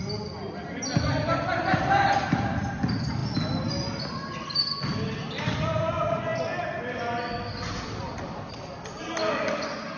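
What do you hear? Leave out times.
Basketball game in a sports hall: the ball bouncing on the wooden court and players' and bench voices calling out, echoing in the large hall.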